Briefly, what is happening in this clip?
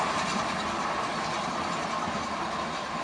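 Express train's passenger coaches rushing past at high speed, wheels running on the rails with a dense clatter.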